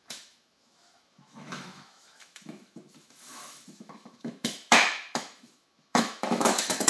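Vinyl flooring planks and hand tools being handled during a plank install: scattered sharp knocks and clicks, a few strong ones about four and a half seconds in, then a quick run of rattling clatter near the end.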